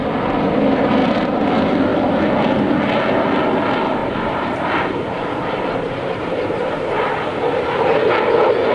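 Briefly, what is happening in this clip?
F-16 Fighting Falcon jet flying a display pass, its single jet engine running loud and continuous.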